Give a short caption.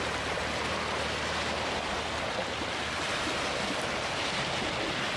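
Small lake waves lapping and washing onto a pebble beach in a steady wash.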